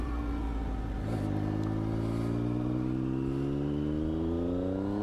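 Triumph Speed Triple 1050 S's inline three-cylinder engine through a GPR Furore Nero lowboy exhaust with the baffle removed, accelerating. The engine note climbs steadily for about four seconds, then drops suddenly near the end.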